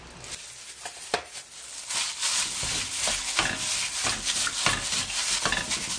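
Raw boneless chicken being mixed with oil and seasoning by a gloved hand in a nonstick wok. It begins about two seconds in, after a few faint clicks, as many quick wet rubbing and stirring strokes.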